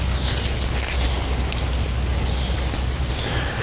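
A steady low background hum with a few faint, short rustles and clicks from cut dahlia stems and leaves being handled.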